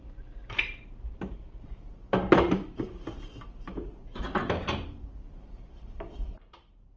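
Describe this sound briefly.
A few sharp knocks and taps as eggs are cracked on the rim of a stainless-steel mixer bowl.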